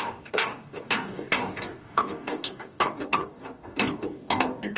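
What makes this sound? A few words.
ratchet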